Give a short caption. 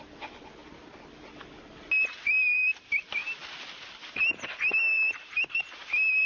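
A dog whining and yelping in a long run of short, high-pitched cries.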